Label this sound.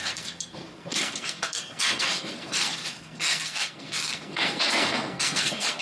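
metal fence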